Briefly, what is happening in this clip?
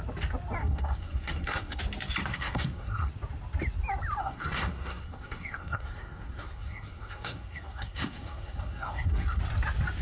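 Chickens clucking in a string of short, repeated calls.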